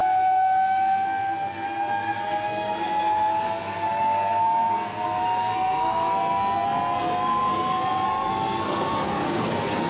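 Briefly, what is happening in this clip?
ŻEFAM DDRBA 44 wood chipper-shredder starting up on its electric motor.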